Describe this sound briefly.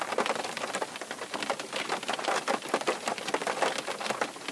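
Rain falling on a car's roof and windscreen, heard from inside the car: a dense, steady stream of drop hits with louder single drops scattered through it.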